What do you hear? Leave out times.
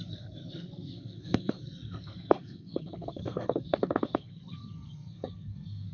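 Outdoor ambience of small birds chirping steadily.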